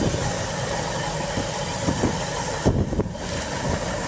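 Passenger train rolling along the track: a steady rumble of wheels on rails, with a few short clacks about one and a half to three seconds in.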